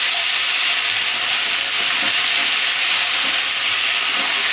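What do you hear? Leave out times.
Sliced pork and onion sizzling steadily in a frying pan as they are stir-fried, with cooking chopsticks tossing the food and clicking against the pan now and then.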